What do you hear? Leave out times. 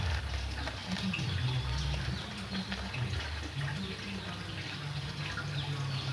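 Hands pressing and settling coarse potting media into a bonsai pot, giving scattered small clicks and crunches of grains over a low handling rumble.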